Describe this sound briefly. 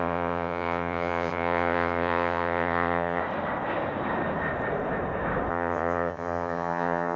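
Jet noise from a Boeing 747 Shuttle Carrier Aircraft's four turbofan engines as it flies low past and climbs away, with an engine whine that slowly falls in pitch as the jet recedes.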